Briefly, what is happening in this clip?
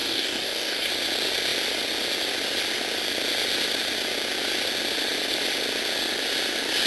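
Lego Mindstorms NXT motors running the plastic gear trains of a Lego mini earthquake shake table, a steady mechanical whir with gear chatter.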